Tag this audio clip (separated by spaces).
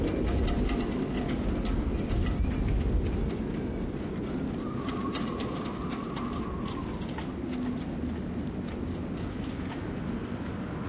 Harbor air field-recording la-rochelle paysage-sonore port the-pontoons-creak vent vent-dans-les-filins voiliers wind